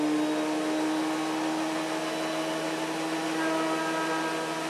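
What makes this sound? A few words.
thickness planer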